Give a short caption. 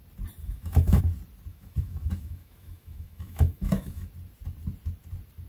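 Soft, irregular taps and thumps as hands press and turn a block of stacked polymer clay on a cutting mat, with light rubbing of fingers on the clay.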